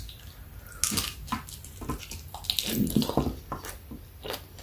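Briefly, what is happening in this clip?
A person biting into and chewing a taco, heard as faint, irregular mouth clicks and smacks.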